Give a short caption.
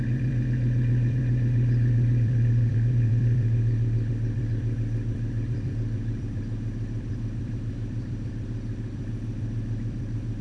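Ford F-150's 5.4-litre three-valve V8 idling through a Flowmaster 40 Series muffler just after a cold start.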